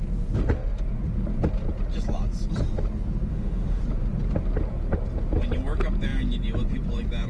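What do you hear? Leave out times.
Steady low road and engine rumble inside a moving car's cabin, with indistinct talking now and then.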